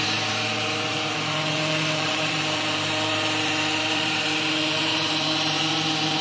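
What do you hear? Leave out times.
Gas-powered hedge trimmer running steadily at high speed while cutting boxwood.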